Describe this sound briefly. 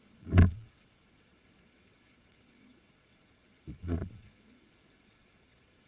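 About ten irregularly spaced, muffled deep thumps with short tails, heard through an underwater camera housing, with near silence between them.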